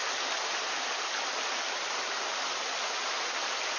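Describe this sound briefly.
Waterfall pouring down a rock face: a steady, even rush of falling water.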